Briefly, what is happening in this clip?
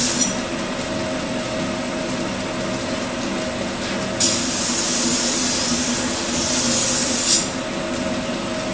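Belt grinder running steadily, with a steel knife blade pressed against the abrasive belt at the contact wheel in three hissing grinding passes.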